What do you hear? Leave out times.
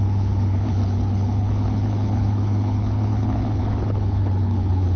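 Motorcycle engine running on the move through mountain bends.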